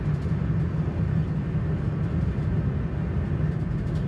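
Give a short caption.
Steady low rumble of a car travelling at speed, heard from inside the cabin: engine and tyre noise on the road.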